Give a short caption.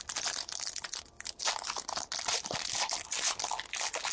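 Foil wrapper of a 2018 Panini Elite Extra Edition baseball card pack being torn open and crinkled by hand.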